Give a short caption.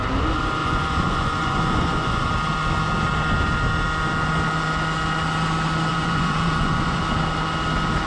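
Beta RR50's 50cc two-stroke engine running hard at speed with its rev limiter disconnected, over wind rush on the microphone.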